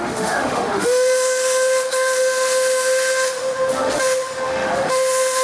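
Steam locomotive whistle blowing one long, steady single-pitched blast over a hiss of steam, starting about half a second in, as the narrow-gauge steam engine pulls its train away.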